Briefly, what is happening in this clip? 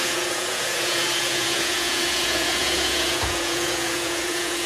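Robot vacuum (iRobot Roomba) running across a wooden floor: a steady whirring hum with a whine that fades in and out, and hiss.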